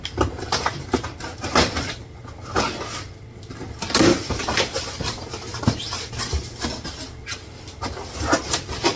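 A large cardboard shipping box being opened by hand: scattered taps, scrapes and rustles of the cardboard flaps and cut tape, with one sharp knock about four seconds in.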